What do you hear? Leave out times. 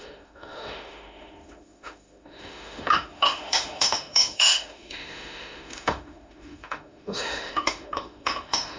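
Hands rubbing dry masala onto whole fish in a dark metal roasting tray, with scattered clinks and knocks of the tray against the worktop.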